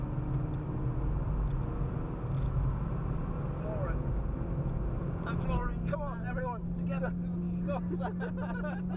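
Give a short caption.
Citroën DS3's 1.6-litre petrol engine heard from inside the cabin at speed, over tyre and road noise.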